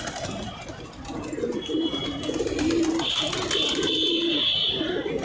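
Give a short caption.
A flock of fancy pigeons cooing over and over, with wing flaps as birds take off and land among them.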